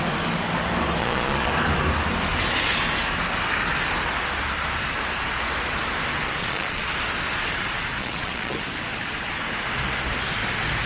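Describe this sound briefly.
Busy city street traffic noise: cars and other vehicles passing.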